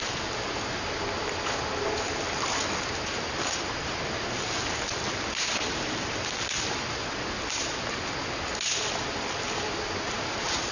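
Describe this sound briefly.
Footsteps on wet forest-floor debris, snapping twigs as they go.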